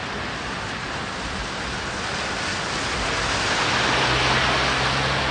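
Steady rain hiss on a street. From about two seconds in, the noise swells as a vehicle passes on the wet road, and a low steady engine hum joins it about three seconds in.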